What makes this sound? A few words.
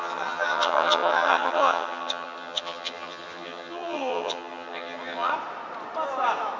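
shouting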